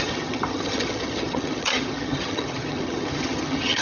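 Small clicks and taps from gloved hands adjusting the sample stage of an infrared microscope, with one sharp click about two seconds in, over a steady low hum.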